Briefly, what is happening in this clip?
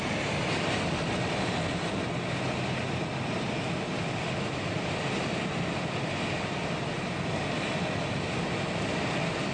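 Steady road noise heard from inside a moving car at speed.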